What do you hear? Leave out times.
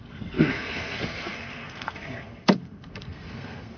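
Small waves lapping and slapping against the canoe's hull.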